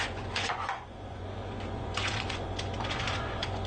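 Metal spoon scraping and tapping over crusty halved baguettes as garlic oil is spread with the back of the spoon. A quick run of short clicks and scrapes comes in the first second, then softer scrapes, over a steady low hum.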